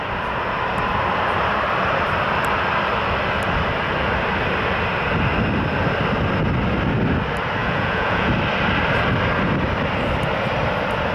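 The turbofan engines of an Embraer ERJ-145-family regional jet running as the plane lands and rolls out on the runway: a steady jet rush at an even level.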